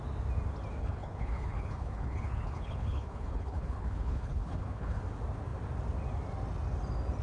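Open-field ambience: a steady low rumble and hiss, with faint, scattered bird chirps that come and go.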